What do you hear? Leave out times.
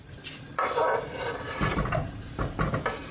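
A knife cuts through a red bell pepper and mushroom with scattered knocks on a wooden cutting board.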